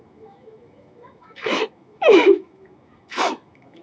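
A woman crying: three short sobbing bursts, each falling in pitch, the loudest at about two seconds.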